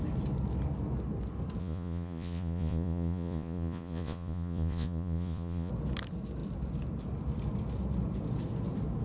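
Steady low rumble of an ETS electric train running, heard from inside the passenger carriage, with a few sharp clicks scattered through it.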